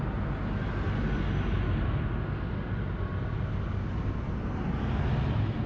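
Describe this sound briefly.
Several large modern farm tractors driving past one after another on a country lane: diesel engines running under way with tyre noise on the road surface.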